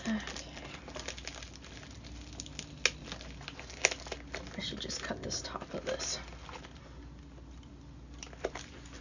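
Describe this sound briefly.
Paper and plastic packaging crinkling and tearing in short, irregular crackles as a small mailed parcel is worked open by hand.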